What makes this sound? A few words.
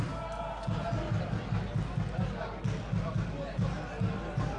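drum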